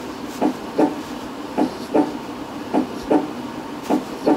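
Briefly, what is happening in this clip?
Heartbeat sound.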